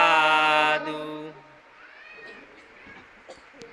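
Chanting voices holding one long, steady note at the close of a Pali Buddhist recitation. The note stops about a second in, a lower voice trails off half a second later, and faint hall sound follows.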